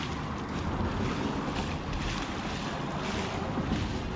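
Several bursts of water splashing as a hooked nurse shark thrashes in shallow water, over a steady rumble of wind on the microphone.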